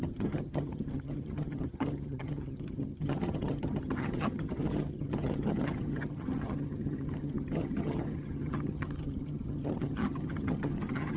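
Specialized Turbo Kenevo SL electric mountain bike riding a forest dirt trail: a steady tyre rumble with frequent irregular knocks and rattles as it rolls over bumps, and wind on the microphone.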